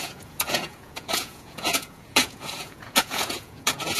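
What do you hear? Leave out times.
Steel shovel blades scraping and chinking into stony, gravelly soil as a trench is dug, stroke after stroke.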